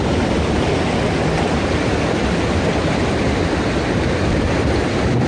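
Shallow mountain stream rushing over rocks and small rapids, a steady wash of water, with two brief louder sounds near the end.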